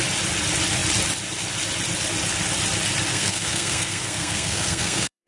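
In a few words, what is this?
deep frying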